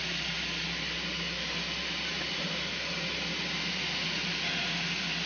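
Steam locomotive standing with steam up, hissing steadily, with a steady low hum underneath.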